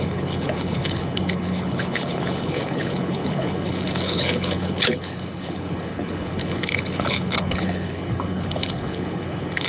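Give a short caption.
Fillet knife cutting and scraping through a mojarra on a plastic fillet board: irregular scrapes and clicks.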